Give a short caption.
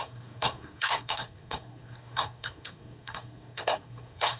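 Two Beyblade Burst spinning tops battling in a plastic stadium, clacking against each other in quick, irregular clicks over a faint steady hum.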